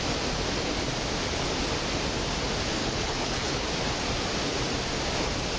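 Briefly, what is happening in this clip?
Small stream cascading over rocks into a pool: a steady, unbroken rush of water.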